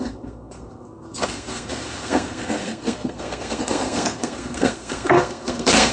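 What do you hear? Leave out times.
Knife slicing packing tape along the seam of a styrofoam shipping box, with intermittent scraping and rubbing of the foam.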